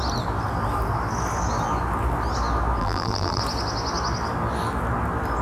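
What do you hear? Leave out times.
Birds singing.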